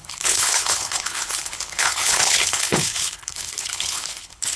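Clear plastic shrink-wrap being peeled off a CD jewel case and crumpled in the hands: a dense run of crinkling and crackling, with one sharper snap about three seconds in.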